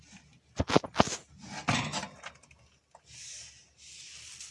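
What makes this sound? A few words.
hamster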